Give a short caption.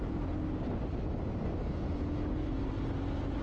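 Motorcycle cruising at about 50 km/h: steady wind rumble on the microphone over the engine's hum, whose pitch drifts a little as the throttle changes.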